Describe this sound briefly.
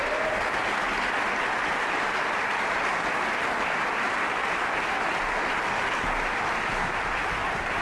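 Audience applauding steadily as the performers take their bow.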